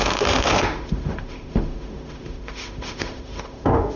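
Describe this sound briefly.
A deck of tarot cards being shuffled by hand.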